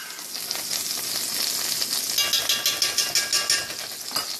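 Chicken fat sizzling as it melts in a hot cast-iron skillet. From about two to three and a half seconds in, a quick run of clicks, about eight a second: a utensil working the fat around the pan.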